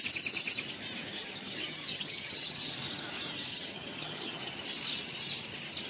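Small aviary birds, canaries among them, singing: a fast rattling trill in the first second, then scattered chirps and a held high whistled note.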